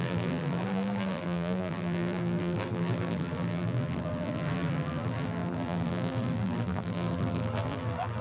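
Engines of several banger racing cars running and revving together as the pack jostles on the track, their pitch rising and falling, with a few sharp knocks in the second half.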